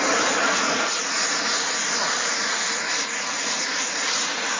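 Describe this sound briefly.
Oxy-fuel torch flame hissing steadily as it heats the bent steel of a tractor loader arm red-hot for straightening.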